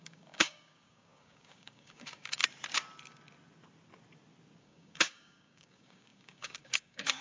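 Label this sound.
airsoft gun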